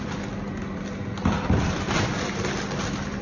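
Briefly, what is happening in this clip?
Irregular rustling handling noises in several short bursts.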